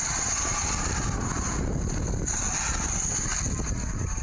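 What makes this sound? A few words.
wind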